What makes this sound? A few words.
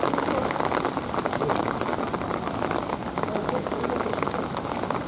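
rain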